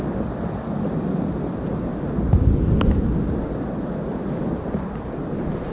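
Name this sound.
wind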